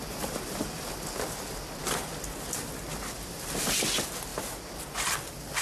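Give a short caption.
Clothing rustling and swishing as a person handles and takes off clothes, with a few soft footsteps, over a steady hiss.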